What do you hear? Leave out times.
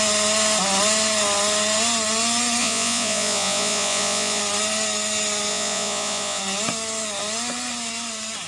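Gas chainsaws cutting through large tree trunks, the engines held under load with their pitch wavering as the chain bites.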